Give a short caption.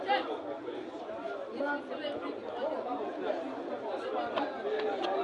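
Continuous overlapping chatter of many voices, the players and onlookers around a football pitch talking and calling out at once.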